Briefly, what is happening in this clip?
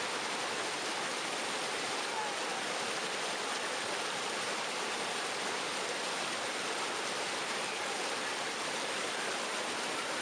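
Whitewater of Khone Phapheng Falls on the Mekong River rushing over rock ledges: a loud, steady, even rush of falling and churning water.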